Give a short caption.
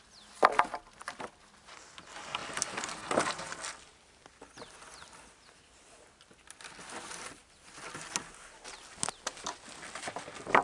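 Dead wooden poles being handled and set in place, with sharp knocks of wood on wood and rustling and scraping through branches and moss.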